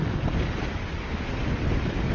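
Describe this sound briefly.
Rushing wind buffeting the microphone on top of a moving truck, a loud, steady low rumble of air.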